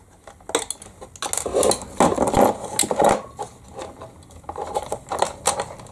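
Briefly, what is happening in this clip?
Irregular clicks, taps and scrapes of hands and a small hand tool working on a plastic 1/16-scale RC truck as its cab is taken off the chassis.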